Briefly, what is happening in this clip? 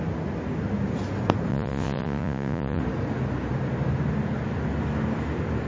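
Steady low rumble of outdoor background noise.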